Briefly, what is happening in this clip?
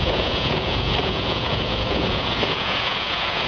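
Peanut roasting machine running with a batch of nuts tumbling inside: a steady, even rushing noise.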